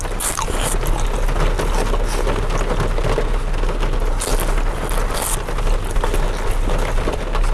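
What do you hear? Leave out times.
Close-up eating sounds: chewing, with a plastic utensil scraping and clicking against a foam takeout container at scattered moments.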